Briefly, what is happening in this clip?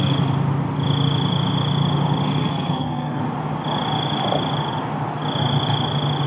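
Night insects trilling.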